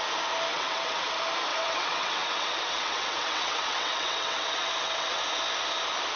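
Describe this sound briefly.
Portable band saw running with a high whine and cutting through a steel bracket.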